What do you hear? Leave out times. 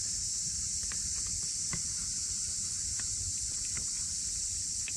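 Steady, high-pitched drone of a summer insect chorus, unbroken throughout, with scattered faint ticks over it.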